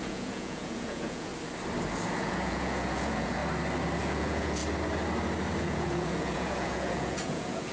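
Scania L113CRB bus's rear-mounted diesel engine heard from inside the cabin. It runs low at first, pulls harder from about one and a half seconds in with a deep rumble, and eases off shortly before the end.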